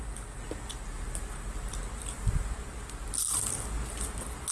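Biting into a crisp deep-fried dynamite lumpia, a spring roll wrapped around a green chili pepper: two sharp crunches of the fried wrapper, one about three and a half seconds in and one near the end, with faint small clicks before them.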